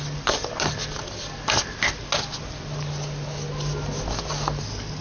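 A deck of tarot cards handled in the hands as a card is drawn: a few short, sharp card flicks and taps in the first half, then faint rustling.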